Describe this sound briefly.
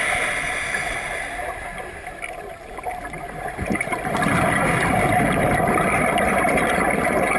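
Underwater sound through a camera's waterproof housing.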